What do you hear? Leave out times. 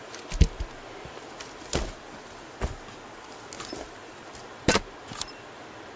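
Steel blades being driven into wooden stumps.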